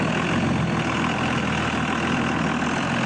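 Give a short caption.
Dodge Ram wheel-lift tow truck's engine running steadily as the truck moves slowly.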